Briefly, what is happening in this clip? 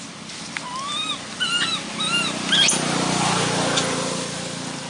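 Baby long-tailed macaque screaming.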